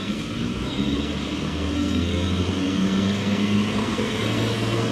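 Indian Railways EMU local train running past the platform: steady rumble of wheels on rails with a low motor hum, growing louder.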